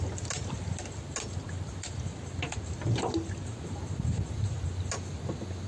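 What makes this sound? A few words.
fishing tackle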